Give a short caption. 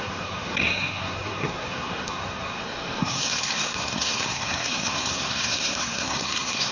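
Shallots, garlic, candlenuts and shrimp paste frying in a little oil in a pan, a steady low sizzle.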